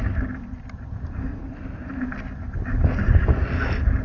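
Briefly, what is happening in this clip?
Wind buffeting the microphone of a camera riding in a weather balloon's payload box.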